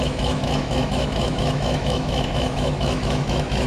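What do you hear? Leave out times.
A 2019 C7 Corvette Z06's supercharged LT4 V8 idles steadily with a rapid, even pulse through its exhaust. The engine is freshly fitted with an aftermarket cam package and a larger blower, and is running on its first start while it is being tuned from a laptop.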